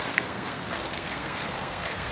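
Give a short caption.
Wind buffeting the phone's microphone in gusts over the steady wash of small waves lapping in shallow sea water.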